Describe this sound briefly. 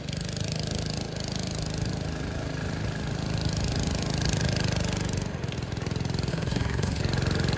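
Small single-cylinder 196cc diesel engine on a go-kart running under load.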